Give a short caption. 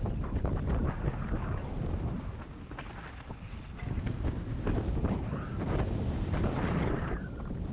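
Wind buffeting the camera microphone of a mountain bike descending a dirt trail, with tyre noise on the dirt and a steady run of rattles and knocks from the bike over bumps.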